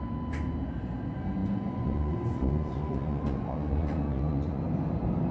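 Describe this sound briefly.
Alstom Citadis X05 light-rail tram heard from inside, pulling away from a stop and gathering speed: running rumble with a steady whine, growing slowly louder.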